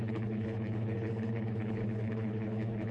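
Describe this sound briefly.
Hexacopter's six 750Kv brushless motors spinning 10x5 APC propellers in flight, heard from the onboard camera: a loud, steady, many-toned drone whose pitch wavers slightly with throttle changes.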